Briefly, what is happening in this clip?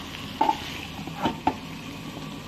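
A wooden spatula scraping and knocking against a metal kadai while fried shallots, tomato and mint are moved into a steel container. There are about half a dozen sharp knocks, a couple with a brief metallic ring, over a low steady sizzle.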